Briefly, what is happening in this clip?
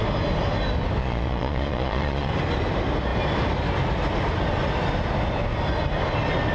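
Freight train of enclosed autorack cars rolling past at close range: steady, loud rumble and clatter of steel wheels on the rails.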